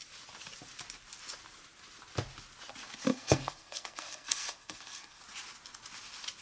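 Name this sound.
plastic wrap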